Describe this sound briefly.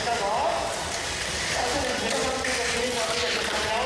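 Speech that runs almost without pause over the steady noise of a busy hall, with a few sharp clicks.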